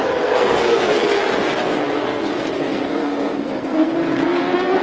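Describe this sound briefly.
A pack of late model stock car V8 engines running at racing speed, their pitch rising and falling in long sweeps again and again as the cars circle the track.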